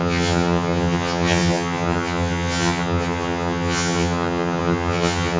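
Gloved hands mixing dry sand and cement in a metal tray: gritty scraping and rustling strokes every half second to a second, over a steady low hum.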